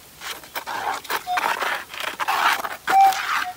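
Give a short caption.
Gold metal detector giving about five short beeps at one steady pitch as its coil is swept over a buried gold nugget, a target response, with irregular scuffing noise between the beeps.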